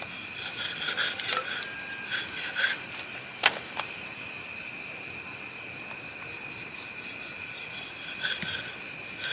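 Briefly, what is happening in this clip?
A knife cutting raw pork on a wooden block, with scattered sharp knocks as the blade meets the wood.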